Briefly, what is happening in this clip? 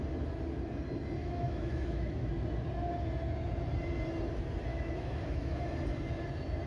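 Autorack freight cars rolling past close by: a steady rumble of steel wheels on rail, with thin, steady squeal tones from the wheels running through it.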